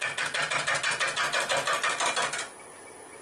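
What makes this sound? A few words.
wood lathe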